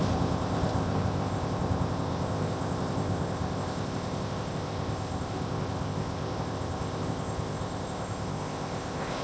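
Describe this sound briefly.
Outboard engines of a centre-console powerboat running hard at speed, a steady drone.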